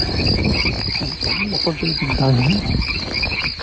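Night chorus of frogs and crickets: steady, pulsing trills running on without a break, over a low rumble.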